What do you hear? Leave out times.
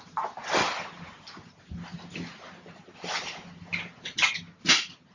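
Vacuum mattress's vinyl cover rustling and its webbing straps being handled and fastened as the sides are folded up around a patient.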